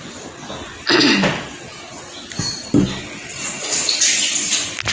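Kitchen sounds: a tap running in the second half, with a sharp knock about three seconds in and a loud short sound about a second in.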